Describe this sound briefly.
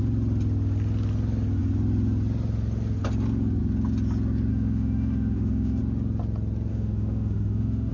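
Side-by-side utility vehicle's engine running steadily as it drives, a loud, even low drone.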